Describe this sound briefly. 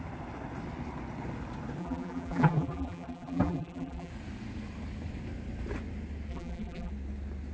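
A taxi driving past close by on a paved street: a steady engine-and-tyre rumble.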